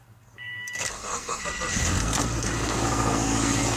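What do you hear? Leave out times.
A few short beeps.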